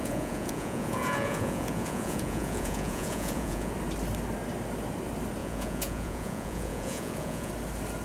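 Steady low rumbling background noise with no talk, and a short pitched sound about a second in.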